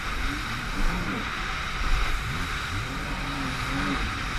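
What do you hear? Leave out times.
Jet ski engine revving up and down as the ski rides over chop, under a steady rush of wind and water spray.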